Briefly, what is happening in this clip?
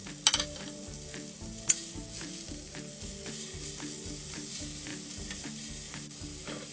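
Food sizzling in a frying pan while it is stirred, with scattered sharp clinks and scrapes of a utensil against the pan.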